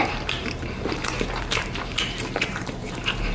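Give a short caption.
A man biting, tearing and chewing meat off a large braised beef rib, held by the bone, in many short, irregular bursts.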